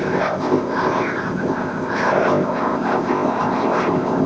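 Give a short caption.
Engine and propeller of a 104-inch Extreme Flight Extra 300 radio-controlled aerobatic model plane in flight. The engine note rises and falls in pitch several times as the model manoeuvres.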